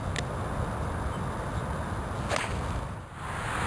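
A golf wedge striking a ball off the turf: one sharp click about two and a half seconds in, over steady outdoor background noise.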